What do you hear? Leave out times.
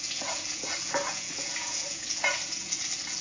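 Hot fried-coconut tempering in coconut oil sizzling steadily as it is scraped from a pan onto moist pumpkin-and-cowpea curry in a clay pot.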